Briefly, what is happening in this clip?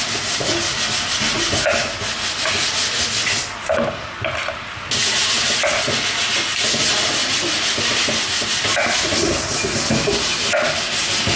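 Kitchen knife slicing through raw sweet potato and a firm white root vegetable on a wooden chopping board. There is a scraping, rubbing sound of the blade through the flesh, knocks of the blade on the board at irregular intervals, and a steady hiss underneath.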